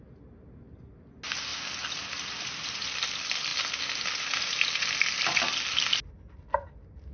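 Meat patties sizzling and crackling in hot oil in a frying pan. The sizzle starts suddenly about a second in and cuts off about five and a half seconds in, followed by a single short tap.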